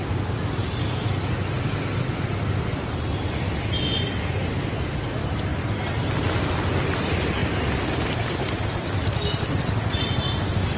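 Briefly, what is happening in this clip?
Steady road traffic from passing motorbikes and cars.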